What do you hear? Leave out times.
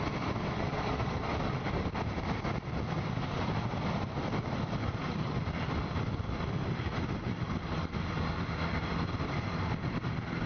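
Motorcycle engine running steadily while riding at road speed, mixed with a constant rush of wind and road noise.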